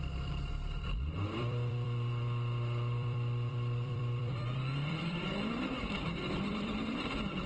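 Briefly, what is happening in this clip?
Rally car engine heard from inside the car.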